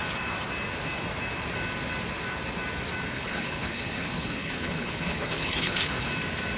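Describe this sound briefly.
Freight train cars rolling past a grade crossing, heard from inside a stopped car: a steady rumble with frequent clicks of the wheels over the rails.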